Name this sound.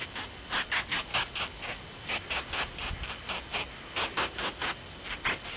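shrew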